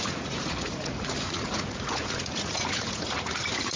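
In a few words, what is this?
ice chunks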